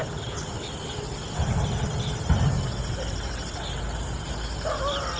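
Outdoor forest-edge ambience: insects trilling steadily and birds chirping, over a low rumble that swells for a moment about two seconds in. Near the end a voice starts with drawn-out pitched sounds.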